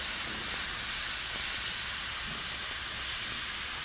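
Airbrush spraying paint: a steady, even hiss of compressed air.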